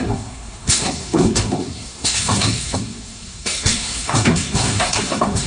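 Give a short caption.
Kitchen towel bundle packing machine running: a steady low hum with irregular short bursts of hissing and rustling as roll bundles are pushed through and wrapped in plastic film.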